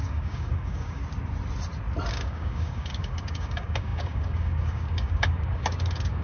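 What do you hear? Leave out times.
Scattered sharp metallic clicks and clinks of a ratchet, socket and bolts being worked on a car's transmission mount, over a steady low rumble.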